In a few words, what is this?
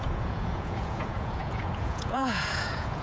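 golf putter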